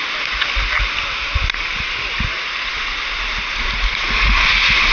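Rushing white water of a canyon stream pouring down a rock chute, close to the microphone, with splashing and a few sharp knocks and low thumps as the body slides down through it; the rushing swells louder near the end.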